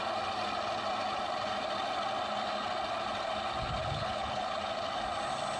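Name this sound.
model airplane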